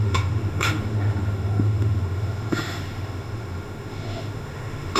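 A spoon clinking against a sauce bowl and a glass baking dish: three sharp clicks, the loudest near the end, with a softer scrape in between, over a low steady hum.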